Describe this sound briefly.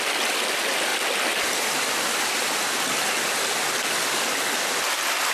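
Shallow rocky stream rushing steadily over stones and small cascades.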